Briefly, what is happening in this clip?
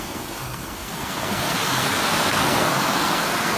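Ocean surf washing on the shore.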